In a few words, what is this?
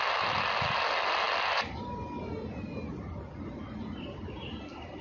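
radio static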